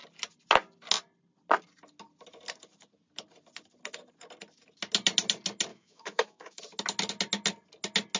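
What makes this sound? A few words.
metal tools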